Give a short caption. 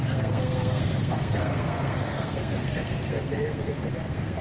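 Voices of a group of people chatting outdoors, over a steady low hum.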